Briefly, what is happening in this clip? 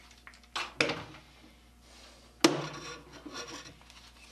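Hand-tool work on wood: irregular knocks and clatter as tools, a clamp and boards are handled, with several short scraping, rubbing bursts of a tool working the wood.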